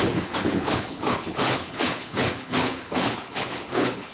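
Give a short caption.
Cardboard packaging being handled, rubbing and scraping in quick repeated strokes.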